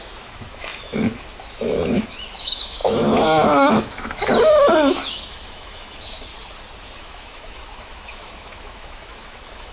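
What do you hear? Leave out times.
Red foxes calling: a few short cries.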